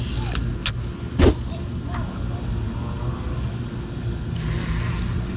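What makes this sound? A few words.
knocks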